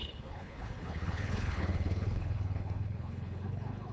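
Motorcycle engine running as the bike rides up and passes close, growing louder from about a second in and loudest through the middle. A brief sharp high sound comes right at the start.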